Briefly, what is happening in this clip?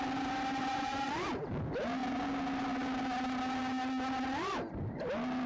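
A 5-inch FPV quadcopter's brushless motors whining steadily, heard from the onboard camera.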